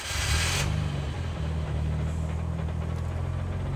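Nissan Skyline GT-R R34's RB26DETT twin-turbo straight-six being remote-started from a Viper security fob. The start noise ends under a second in as the engine catches, and it settles into a steady idle.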